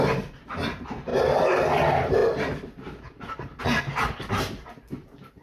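Labrador retrievers panting close by in quick repeated breaths, with a louder drawn-out dog vocal sound about a second in; it fades away near the end.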